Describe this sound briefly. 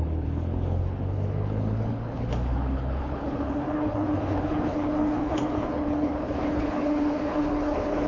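Continuous vehicle noise.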